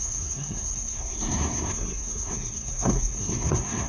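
Crickets trilling steadily in the background, a high continuous pulsing note. A few soft rustles and knocks come in the second half as the notebook and pen are handled.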